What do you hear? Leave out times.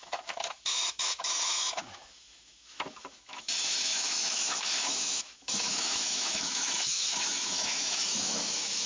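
Air-powered undercoating spray gun with a multi-hole wand nozzle hissing as it sprays rust-proofing oil into frame holes.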